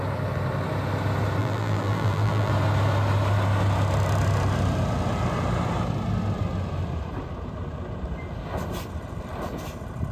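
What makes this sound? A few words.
truck engine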